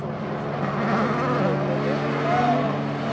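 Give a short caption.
Rally cars at full speed on a gravel stage, engines revving up and down through the gears as they pass close by. There are two loud passes, and each one cuts off suddenly.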